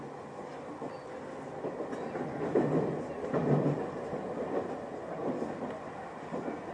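Local passenger train running along the track, heard from inside the carriage: a steady rumble with the wheels knocking over rail joints, and two louder knocks around the middle.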